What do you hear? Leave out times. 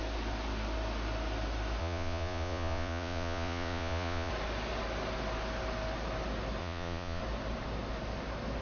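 Trane 8.5-ton package heat pump running: a steady machine hum.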